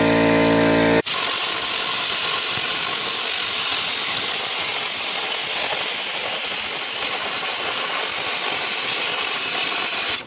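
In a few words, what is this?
plasma cutter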